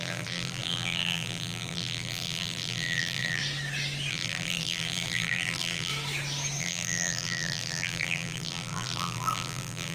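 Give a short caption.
Many small birds chirping and calling in short, overlapping twitters, over a steady low hum.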